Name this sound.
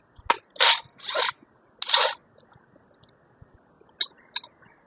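impact driver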